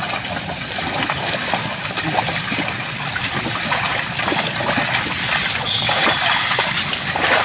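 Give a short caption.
Water buffalo hooves and a wooden plough dragged through a flooded, muddy rice paddy: irregular wet splashes and sloshing over a steady watery hiss.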